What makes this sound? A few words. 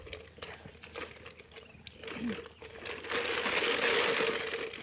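handling noise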